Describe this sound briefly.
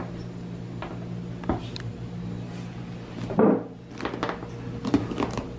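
Plastic mesh produce net rustling and scraping as it is pulled off a spiky durian, with irregular knocks of the fruit against a wooden table.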